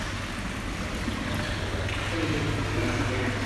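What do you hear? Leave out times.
Indoor room tone with a steady low hum.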